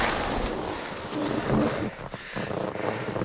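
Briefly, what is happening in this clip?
Skis hissing and swishing through fresh powder snow while turning down a run, with wind rumbling on the microphone.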